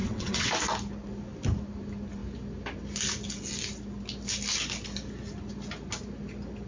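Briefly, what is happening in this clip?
Kitchen knife chopping an onion on a wooden cutting board.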